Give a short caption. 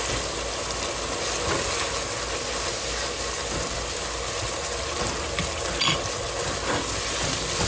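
Ground beef with onions and garlic sizzling as it browns in its own grease in a pot, stirred and scraped with a silicone spatula. A single sharper tap comes late on.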